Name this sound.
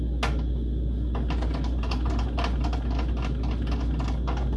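screwdriver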